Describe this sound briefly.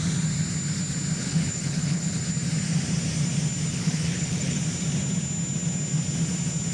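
Marine One, a Sikorsky VH-3D Sea King helicopter, running on the ground with its turbine engines going: a steady high whine over a constant low drone.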